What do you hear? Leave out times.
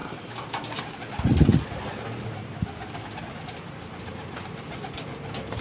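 Domestic pigeons cooing.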